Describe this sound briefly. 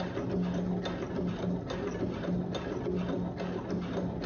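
Brother CS7000X computerized sewing machine stitching bias tape onto fabric: a steady motor hum under a rapid, even clicking of the needle mechanism.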